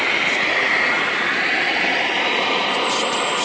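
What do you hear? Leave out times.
Steam and hot water blasting from a fire-tube boiler's opened blowdown valve: a loud, steady rushing hiss. The blowdown flushes any debris out of the boiler.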